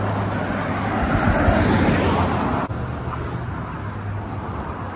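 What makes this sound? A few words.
car traffic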